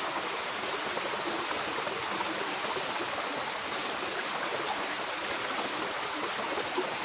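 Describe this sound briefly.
Forest ambience: a steady high-pitched insect drone throughout, with short bird chirps and rapid trills over the first two-thirds.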